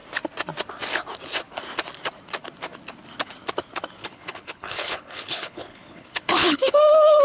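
Close-up mouth sounds of eating roasted shrimp: chewing with rapid wet smacks and clicks, and a few breaths through the nose. Near the end comes a long hummed 'mmm' with a falling pitch.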